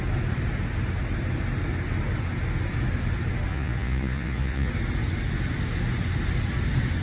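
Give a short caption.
Steady low engine rumble across a harbor, with a fainter hiss over it, unchanging throughout.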